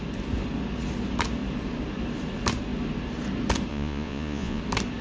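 Pokémon trading cards being handled one by one, giving five short, sharp clicks about every second or so over a steady low room hum.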